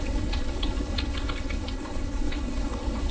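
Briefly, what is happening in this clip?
Computer keyboard typing: scattered, irregular keystrokes over a steady low background hum.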